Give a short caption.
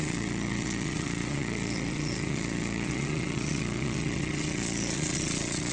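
Small engine-driven power sprayer running steadily, pumping spray through a long hose to a hand-held spray wand.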